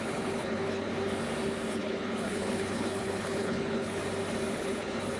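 Airbrush spraying thinned gloss varnish at about 25 psi: a steady hiss of compressed air and atomised paint, with a steady motor hum underneath. It fades out near the end.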